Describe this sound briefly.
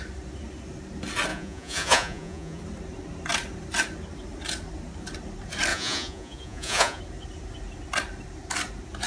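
Steel notched trowel scraping and tapping as it spreads tile mortar on the concrete floor.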